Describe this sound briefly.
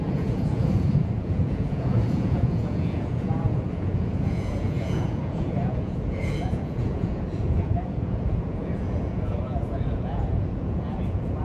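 Inside an R160A subway car running between stations: a steady, loud rumble and rattle of the wheels on the track.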